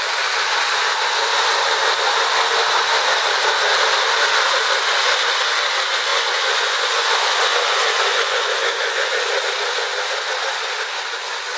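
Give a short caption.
Toy electric trains running on metal track.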